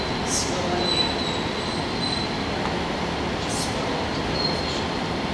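Steady, even background noise of a large indoor hall, with a few brief faint hisses.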